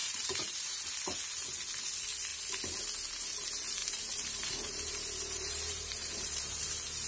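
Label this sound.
frying food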